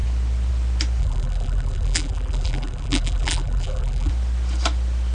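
A steady low electrical hum runs under a handful of sharp, separate clicks, which fit a plastic toy zord being handled and set down. The hum dips briefly in the middle.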